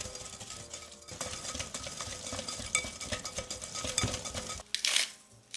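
Wire whisk beating fast in a glass mixing bowl, its wires scraping and clicking on the glass as cocoa powder is worked into a thick wet mixture. In the last second, a few short grinding bursts from a hand salt grinder.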